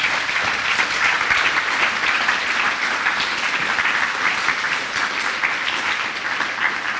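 Audience applauding, steady clapping that tails off near the end.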